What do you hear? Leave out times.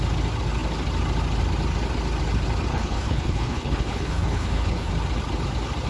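Boat engine idling, a steady low rumble.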